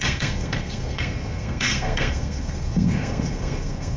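Chalk writing on a blackboard: a run of short scratches and taps as words are written out, with one sharper tap near the middle.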